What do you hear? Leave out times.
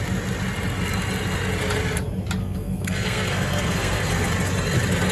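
Electric winch on a car-hauler trailer running steadily under load as it pulls a car up the ramps, over a low steady hum.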